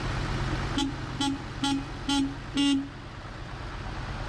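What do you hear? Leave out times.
1949 International KB-3 truck's engine idling steadily.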